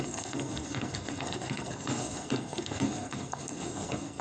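Phillips screwdriver driving a screw into a cardboard panel: light, irregular clicks and scrapes, a few sharper ones in the middle.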